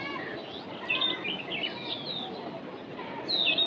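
Several birds chirping, many short chirps overlapping, with a slightly louder run of chirps near the end.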